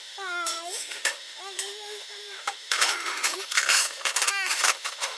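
A metal spoon clinking and scraping against a steel cooking pot, once right at the start and then in a quick run of clinks through the second half. A high, wavering voice-like call sounds on and off alongside.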